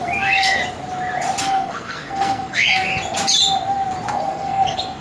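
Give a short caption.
Many caged aviary birds chirping and calling. Short high chirps come thick and irregular over a lower call that repeats steadily underneath.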